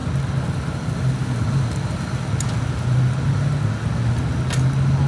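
Steady low rumble of road traffic, with a few sharp clicks about two and a half and four and a half seconds in.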